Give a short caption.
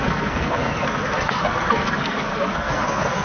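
Shallow stream flowing and rippling steadily.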